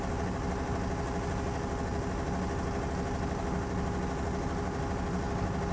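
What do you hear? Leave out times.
An engine idling with a steady hum that does not change in pitch or loudness.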